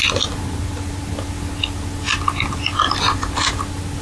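Computer keyboard being typed on: a couple of key clicks near the start, then a quick run of keystrokes about two seconds in.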